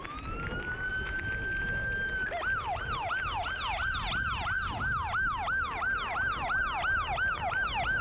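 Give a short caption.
Fire truck siren: a slow wail falling and rising.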